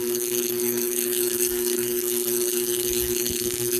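Steady low electrical hum with a faint crackling hiss above it, from the energised high-voltage electrode working in the aluminum oxide powder.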